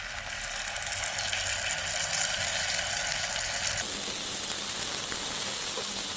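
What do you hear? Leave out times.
Oil sizzling in a saucepan as spoonfuls of sweet fermented soybeans are dropped onto frying shallots and garlic.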